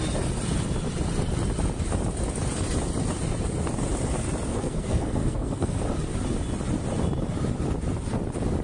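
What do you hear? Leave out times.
Motorcycle riding through city traffic: a steady, loud rush of wind on the microphone over the engine and the road noise of the surrounding vehicles.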